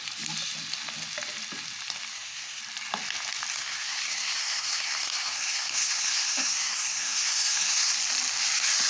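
Onions and freshly added chopped tomatoes frying in hot oil in a metal karahi. The sizzle grows louder over the second half, with a spoon stirring and knocking against the pan.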